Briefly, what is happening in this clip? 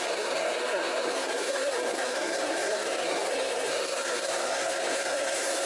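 Gas wok burner running steadily under a wok of stir-frying noodles and vegetables, with the food sizzling and a steel ladle scraping and rattling against the wok as it tosses them.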